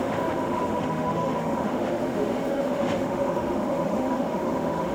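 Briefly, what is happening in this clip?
Diesel engines of a JCB 3DX backhoe loader and a John Deere tractor running steadily while the backhoe loads soil into the trailer, with a steady mechanical whine over the engine drone.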